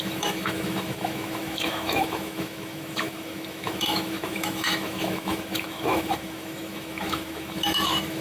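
Metal spoon clinking and scraping against a ceramic bowl at irregular intervals, with soft chewing of pumpkin kolak; the loudest clinks come near the end. A faint steady hum runs underneath.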